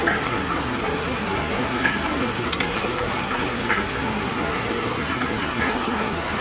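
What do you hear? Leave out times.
Battered onion rings frying in hot oil in a skillet.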